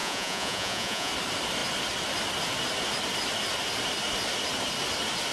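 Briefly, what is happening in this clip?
Small waterfall cascading over rocks into a pool, a steady rush of water, overlaid with cicadas buzzing in a high, fast-pulsing drone.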